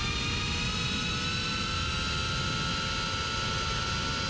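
FPV quadcopter's brushless motors and propellers running at steady throttle, a multi-toned whine over rushing wind noise, heard from the GoPro riding on the drone.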